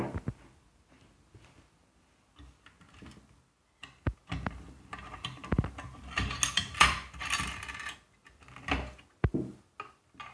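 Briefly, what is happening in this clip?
Metal parts of a Soviet PT-1 primus stove handled by hand.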